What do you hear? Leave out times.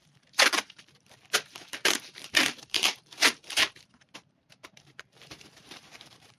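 Clear plastic bag rustling and crinkling while it is wrapped, with packing tape pulled off its roll in several quick runs of rapid ripping clicks.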